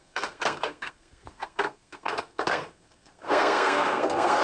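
A run of sharp clicks and knocks as a cut piece of aluminum trim coil is set into a Van Mark Metal Master bending brake. About three and a half seconds in, a steady scraping hiss starts as a trim cutter is run along the brake, ripping the coil to width, and it stops near the end.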